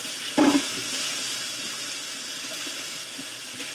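Hot tap water running steadily into a sink while raw pork neck bones are rinsed and handled, with one sharp knock about half a second in.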